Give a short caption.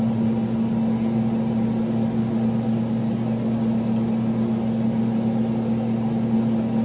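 Steady electric hum of a running kitchen appliance motor, with a low tone and its overtones.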